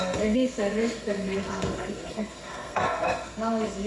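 A plastic spatula stirring chicken curry in a large nonstick sauté pan, knocking and scraping against the pan, with a sharp knock at the start and a louder one about three seconds in.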